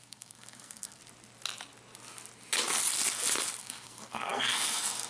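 Plastic bubble wrap crinkling under the laptop and hands, in two bursts: one a little past the middle and one near the end.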